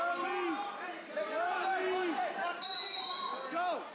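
Spectators and coaches shouting encouragement to wrestlers in a reverberant gym, many overlapping yells rising and falling in pitch. A brief, steady, high-pitched tone cuts in about three seconds in.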